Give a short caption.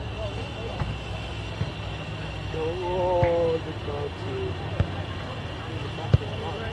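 A football being kicked around on grass.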